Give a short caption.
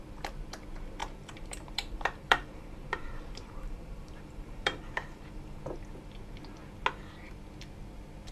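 A utensil clicking and scraping against a small bowl while stirring an egg into thick peanut butter and agave syrup batter.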